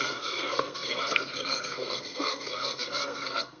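Metal spoon stirring a homemade deodorant mixture in a ceramic bowl, scraping steadily against the bowl. The scraping stops shortly before the end, followed by a single click.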